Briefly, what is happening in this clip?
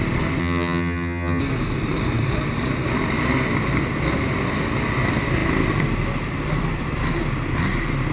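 Several dirt bike engines running at idle in a group, with wind noise on the microphone.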